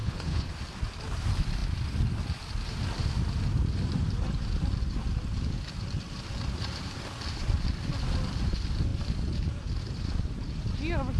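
Wind buffeting the microphone in a steady low rumble while being towed on skis, over an even hiss from skis gliding across snow.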